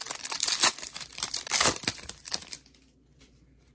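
Foil wrapper of a football trading-card pack being torn open and crinkled, a dense run of crackles that stops about three seconds in.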